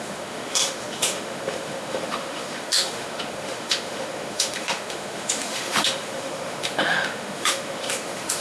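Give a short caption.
Crisp green mango being chewed: scattered crunches and wet mouth clicks at irregular moments, over a faint steady hum.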